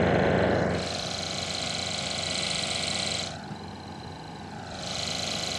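Electrical noise from a heavily loaded computer coming out of an active studio monitor through an unbalanced RCA cable: a steady hum with a high whine and hiss, interference carried in on the cable. Its tone changes as the microphone moves across the speaker, brighter from about a second in and quieter for a moment past the middle.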